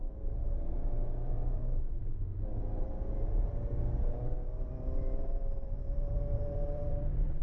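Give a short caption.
A Mazda MX-5 Miata's 2.0 L SkyActiv four-cylinder, breathing through a Skunk2 Alpha 4-1 header and Remark cat-back exhaust, heard from inside the cabin while driving.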